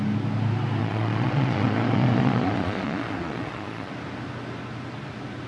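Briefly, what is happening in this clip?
Steady low hum and hiss.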